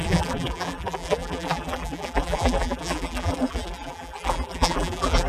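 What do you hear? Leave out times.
Downhill mountain bike descending a dry dirt trail: a steady rush of wind buffeting the rider's camera microphone, with tyres crunching over dirt and stones and the bike knocking and rattling over bumps.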